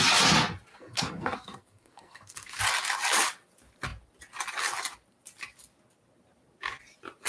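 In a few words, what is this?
shrink wrap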